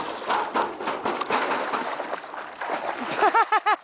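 Water splashing and sloshing. Near the end comes a quick run of short high-pitched vocal sounds.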